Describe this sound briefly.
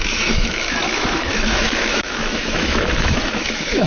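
Bicycle ridden over a rough trail: rattling and knocking over a steady rushing noise.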